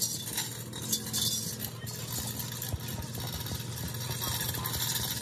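An engine running steadily at idle, a low, even hum, over outdoor street noise.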